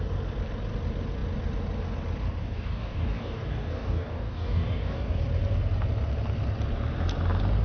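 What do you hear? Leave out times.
Wind buffeting the microphone in a steady low rumble, with the rustle of the paraglider's nylon canopy being gathered up for packing.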